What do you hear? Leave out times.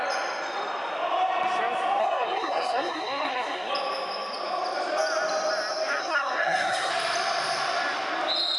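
Basketball being dribbled and bouncing on an indoor court during a game, with players' shouts and calls echoing around a large gymnasium.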